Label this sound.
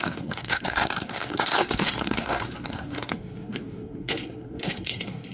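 card pack wrapper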